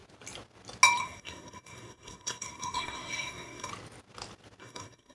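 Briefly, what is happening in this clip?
Metal utensil clinking and scraping against a ceramic bowl while eating.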